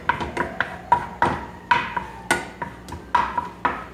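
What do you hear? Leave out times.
Wooden spatula knocking and scraping against a frying pan as food is stirred.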